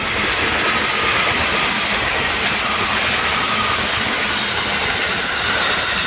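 KRL commuter electric train passing close by: a steady, loud rush and rattle of its wheels on the rails, with faint thin tones above it.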